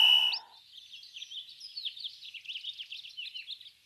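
Birds chirping in a rapid, dense flurry of short high chirps. It is opened by a held high tone that ends in a quick upward slide.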